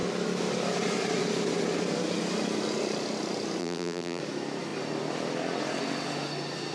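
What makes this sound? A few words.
vehicle engine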